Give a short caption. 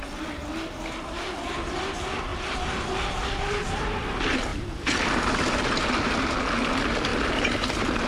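Mountain bike riding fast down a dirt trail: a steady rush of wind and rolling noise.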